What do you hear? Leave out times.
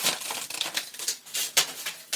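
Scissors snipping slits into a brown paper bag, with the paper rustling and crinkling as it is handled: a run of short, irregular cuts.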